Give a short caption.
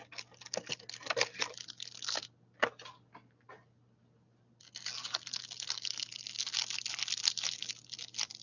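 Foil football-card pack wrappers being torn open and crinkled by hand.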